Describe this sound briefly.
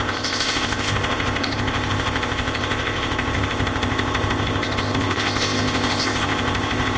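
A home-movie film projector running: a steady motor whir with the rapid, even clatter of the film advancing.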